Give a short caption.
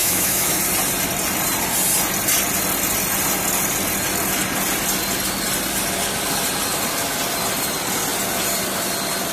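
Belt-driven bamboo satay-skewer machine running steadily.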